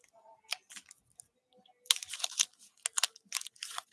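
Hands handling trading cards and their packaging: a few light clicks, then from about two seconds in a dense run of crackling and clicking.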